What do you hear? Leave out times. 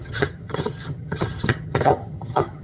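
Irregular clicks and scrapes of a utensil working through thick, freshly blended sesame paste (tahini) in its container, about ten in all, over a steady low hum.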